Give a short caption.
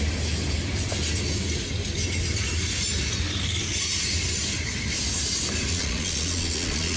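Freight train rolling by on the rails.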